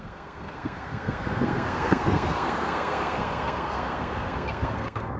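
A road vehicle passing close by: engine and tyre noise swell about a second in and then hold steady.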